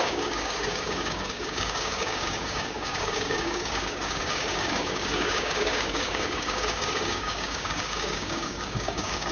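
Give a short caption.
A tube ice machine running, with a steady hum, while freshly cut ice tubes clatter down its stainless steel discharge chute into a plastic basin in a dense run of small clicks.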